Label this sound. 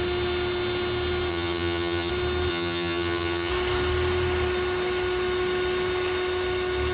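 pressure washer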